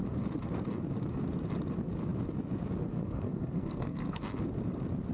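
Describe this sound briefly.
Strong wind buffeting the microphone of a handlebar-mounted GoPro Hero 2 on a moving bicycle, with tyre and road rumble: a loud, steady low rumble. A handful of brief rattles break through as the bike rolls over the cracked path.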